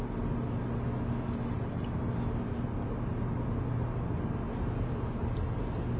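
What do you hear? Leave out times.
Ship's engines running with a steady low drone over a constant rush of wind and sea.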